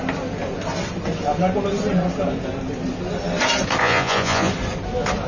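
Cables and connectors being handled and fitted inside a desktop PC case: rustling, with a quick cluster of sharp clicks about three and a half seconds in. A faint voice murmurs in the background.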